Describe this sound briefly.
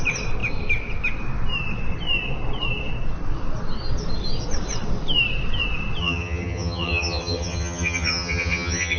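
Small songbirds calling, with short repeated chirps and quick trills of a few notes, again and again. A few light clicks are scattered through.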